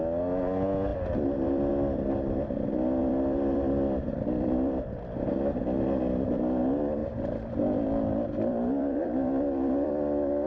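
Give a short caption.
Enduro motorcycle engine under riding load.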